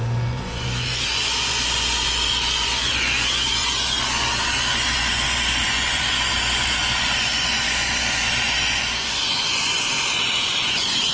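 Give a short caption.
Air-acetylene brazing torch burning with a steady hiss as copper refrigerant piping is brazed onto a compressor.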